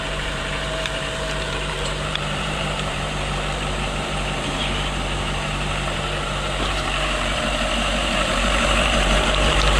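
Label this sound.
diesel engine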